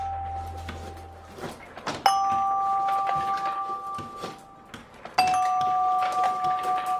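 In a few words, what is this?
vibraphone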